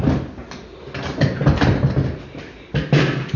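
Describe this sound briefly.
Fishing gear being handled and set down on a table: an irregular string of knocks and clatters.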